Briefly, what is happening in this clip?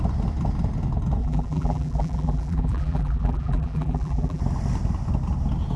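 Harley-Davidson V-twin motorcycle engine running, loud and steady.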